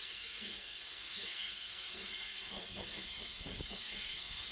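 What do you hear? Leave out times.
Narrow-gauge steam locomotive Prince, a George England engine, drawing slowly into the platform with a loud, steady hiss of steam escaping low at its front.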